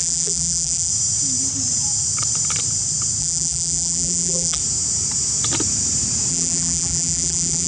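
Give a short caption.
A steady, high-pitched chorus of insects, with a few short clicks scattered through it.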